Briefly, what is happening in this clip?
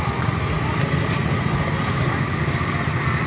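Steady low hum of an engine or motor.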